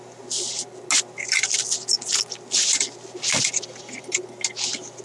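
Scattered small clicks and scrapes of fingers working a stuck push-on wire connector loose from the circuit board in a Philco car radio's metal chassis, with one sharper click about three and a half seconds in. The connector is held by corrosion.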